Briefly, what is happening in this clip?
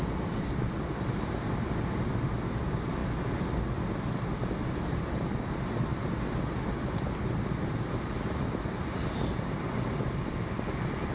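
Steady engine and tyre road noise heard from inside a car's cabin while driving through a road tunnel.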